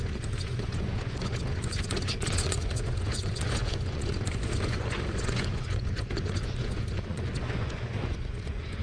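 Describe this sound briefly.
Mountain bike ridden fast over a dry dirt trail, heard from a bike-mounted camera: a constant low wind rumble on the microphone, with tyre noise and frequent knocks and rattles from the bike over the rough ground.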